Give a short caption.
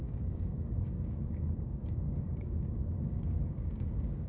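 Steady low rumble of a car driving, engine and tyre road noise heard from inside the cabin.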